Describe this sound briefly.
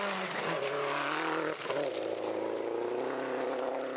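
Rally car engine approaching and passing at speed, revving hard with the pitch climbing and dropping through gear changes.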